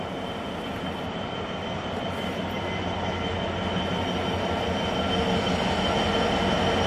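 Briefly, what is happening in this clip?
Class 66 diesel-electric locomotive with its EMD two-stroke V12 engine, running past at close range. Its engine sound grows louder as it approaches, with a steady high-pitched whine on top. The sound is loudest as the locomotive passes.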